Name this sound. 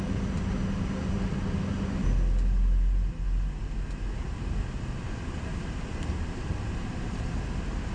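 aircraft cabin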